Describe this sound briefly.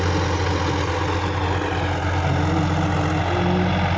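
Sonalika DI-50 RX tractor's diesel engine running steadily while it pulls a rotary tiller through dry soil.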